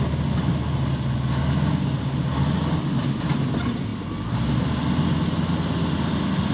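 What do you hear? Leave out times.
Komatsu D85ESS-2 crawler bulldozer's diesel engine running steadily under load as it pushes earth, a deep even hum.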